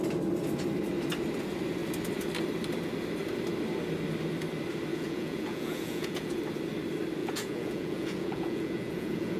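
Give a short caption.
Cabin noise inside a Boeing 737-800 taxiing: the steady hum of its CFM56 engines at idle over the rumble of the airframe rolling, with a few light clicks and rattles scattered through.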